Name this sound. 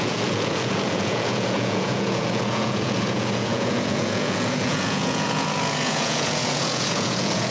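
race cars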